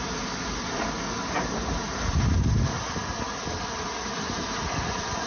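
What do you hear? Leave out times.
Rebuilt Merchant Navy class steam locomotive 35028 'Clan Line' hissing steam from its cylinder drain cocks.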